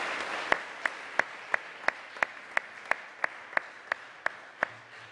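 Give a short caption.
Audience applauding, starting at full strength and slowly dying away.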